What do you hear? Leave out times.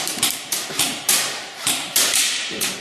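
Airsoft gunfire.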